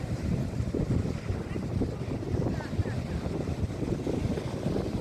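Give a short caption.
Atlantic waves breaking and washing over a flat rocky shore.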